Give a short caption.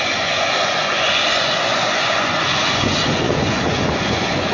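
De Havilland Canada DHC-8-300 (Dash 8) turboprop taxiing after landing, its two Pratt & Whitney Canada PW123 engines and propellers running with a steady droning whine.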